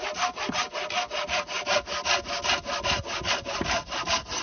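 Sharp hand saw cutting through a dry log, rasping in quick, even strokes, about five or six a second.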